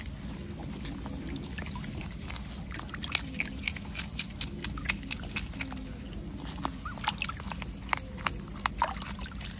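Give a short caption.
Smooth-coated otter eating fish, with many sharp crunching and clicking chewing sounds, over water sloshing in a metal basin of small fish.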